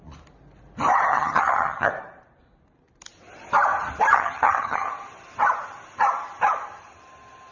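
A corgi barking in short, separate barks, a burst of them about half a second in and then about ten more, over the steady rushing hiss of a hair dryer that switches on about two and a half seconds in.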